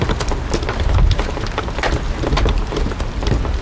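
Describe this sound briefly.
Wind buffeting an outdoor microphone: a crackly, rain-like hiss with irregular low rumbling gusts and scattered clicks and taps.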